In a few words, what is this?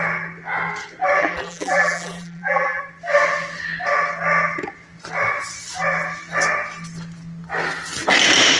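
dog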